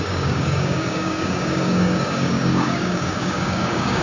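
An engine running in the background, a steady low hum.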